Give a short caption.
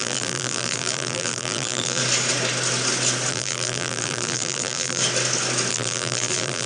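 16mm film projector running steadily, its mechanism whirring and clattering as the film is fed through, over a constant low motor hum.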